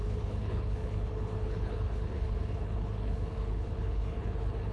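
Interior of a Scania K230UB single-deck bus under way: a steady low engine rumble fills the saloon, with a faint steady whine whose pitch steps up slightly about two seconds in.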